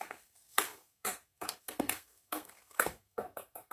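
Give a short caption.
Ping pong balls bouncing on a stone countertop: many sharp, light clicks in quick runs of bounces, with a couple of short rattles as balls land and rattle in the cups of a metal muffin tin.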